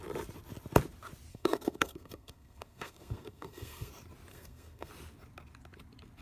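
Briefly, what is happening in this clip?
Scraping and tearing at the holographic tamper seal on a sealed cardboard card box, with scattered sharp clicks and knocks of handling.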